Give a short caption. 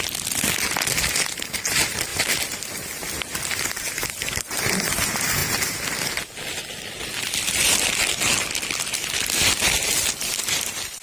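Footsteps crunching and rustling through leaf litter and undergrowth on a steep downhill forest path, with a dense, irregular crackling.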